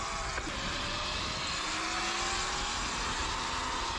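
Wind rushing over the camera microphone while riding a Sur-Ron electric dirt bike, with the thin whine of its electric motor slowly rising in pitch as it picks up speed.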